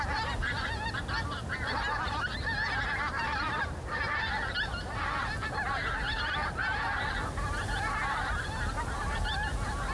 Soundscapes > Nature
Pink Footed Geese over head
Pink footed geese at dusk roosting at Aberlady Bay. End of Storm Amy. Line Audio CM4s, ORTF.
beach, birds, field-recording, geese, nature, wind